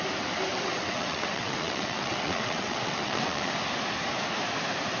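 Steady rushing roar of a large waterfall plunging down a cliff face.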